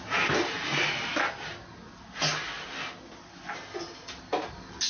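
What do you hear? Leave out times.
A plasma cutter's sheet-metal case and its torch cables being turned and handled on a steel workbench: a string of separate knocks, clicks and scrapes with rustling between them.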